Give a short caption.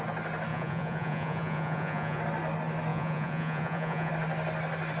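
Steady drone of an aircraft engine heard from inside the cabin, with a constant low hum.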